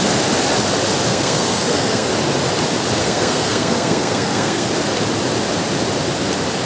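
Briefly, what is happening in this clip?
Steady rushing noise, even and unbroken.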